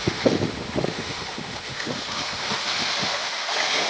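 Wind blowing on the microphone over the steady hiss of the open sea, with irregular low rumbles of gusts early on and the sea's hiss a little louder near the end.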